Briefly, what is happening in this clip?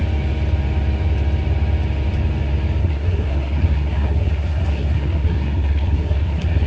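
A 20-ton excavator's diesel engine running steadily under hydraulic load, driving an excavator-mounted firewood processor through its breaker circuit.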